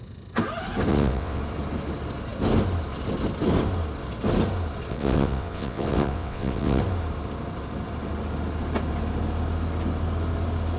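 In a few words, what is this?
engine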